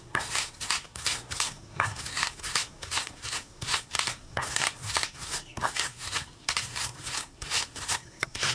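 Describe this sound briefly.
Whole spice seeds being crushed with a stone pestle on a Nepali flat stone grinding slab (silauto and lohoro).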